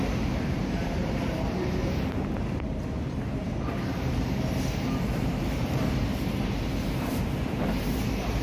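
Steady low rumble and hum of supermarket background noise, with two light clicks about two and two and a half seconds in.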